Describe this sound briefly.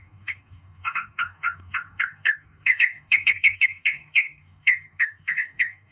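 Yellow-vented bulbul calling.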